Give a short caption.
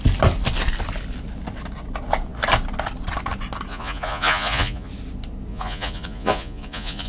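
Foil wrappers of baseball card packs being torn open and crinkled, with sharp snaps and clicks as the packs and cards are handled.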